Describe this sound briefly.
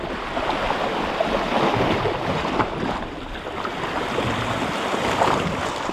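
Sea waves washing and splashing over shoreline rocks, swelling louder a few times, with some wind rumble on the microphone.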